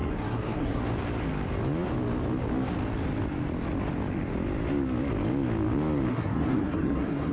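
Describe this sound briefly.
Racing enduro motorcycle engine heard close from an onboard camera on the bike, running hard with the revs rising and falling constantly as the throttle is worked.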